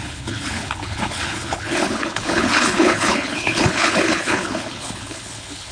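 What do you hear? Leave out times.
Liquid sloshing inside a hanging wooden log butter churn as it is swung back and forth, with scattered knocks.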